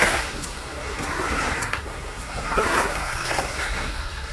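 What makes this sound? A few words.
waves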